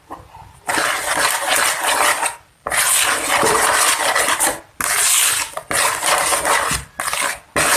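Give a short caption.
Plastic sachet of Pop Ice powder crinkling and tearing, powder pouring into a plastic bowl of whipped ice-cream base.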